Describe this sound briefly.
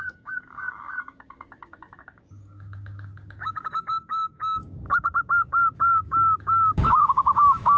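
Female zebra dove (perkutut) calling.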